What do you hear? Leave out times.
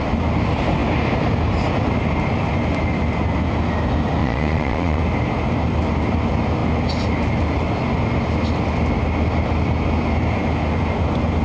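Cabin noise of a Shinkansen bullet train at speed.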